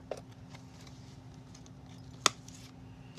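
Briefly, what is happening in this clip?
A few sharp snips and clicks.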